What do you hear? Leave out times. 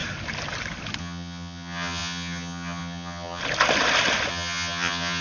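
Irregular splashing and sloshing of water from a person swimming and wading in a river, with a few sharp clicks.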